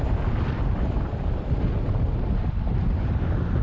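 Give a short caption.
Steady airflow rushing and buffeting over the microphone of a wing-mounted camera on a hang glider in soaring flight.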